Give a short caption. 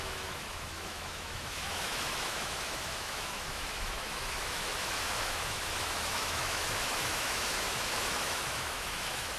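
Small surf washing onto a sandy shore.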